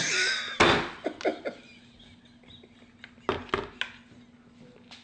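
Heard through a phone's speaker: a man's big burp, then a loud bang as his head hits a garage door. A few short cries follow, and about three and a half seconds in there are a few sharp knocks.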